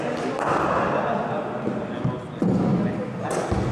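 A cricket ball striking a bat in an indoor net during sweep-shot practice: a sharp knock about half a second in, then a louder crack about two and a half seconds in, echoing in the hall.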